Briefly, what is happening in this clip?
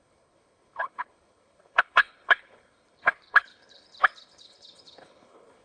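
Turkey yelping.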